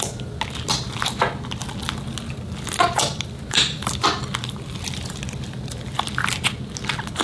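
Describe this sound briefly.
Hands squishing and kneading a large mass of mixed slime in a glass bowl: irregular wet clicks and pops, over a steady low hum.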